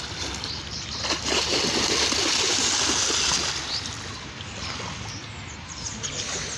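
Swimmer splashing through pool water with kicking legs and stroking arms. The splashing swells about a second in, is loudest for the next couple of seconds, then dies down.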